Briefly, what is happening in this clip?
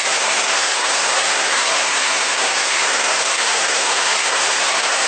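Mountain stream water rushing steadily, an even, unbroken roar of flowing water.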